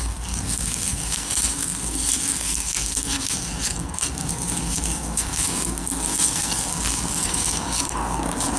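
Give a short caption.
A metal crochet hook working single crochet stitches in stiff, flat tape yarn close to the microphone: a steady run of small irregular rustles and clicks as the yarn is hooked and pulled through.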